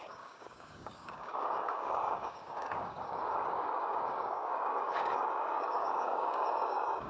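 Steady outdoor rushing noise with faint bird chirps. Near the end it switches abruptly to a lower, duller rumble.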